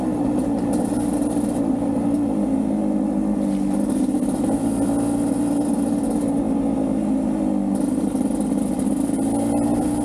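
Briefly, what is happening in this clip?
Beta 250RR two-stroke enduro dirt bike engine running under varying throttle, revs rising and falling.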